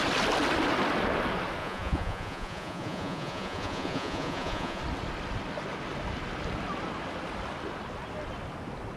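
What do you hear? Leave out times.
Shallow sea water washing and lapping at the shore, close to the microphone.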